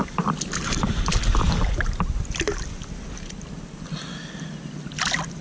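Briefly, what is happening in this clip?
Lake water splashing and sloshing as a hand lowers a largemouth bass back into the shallows, with scattered short knocks and clicks of handling.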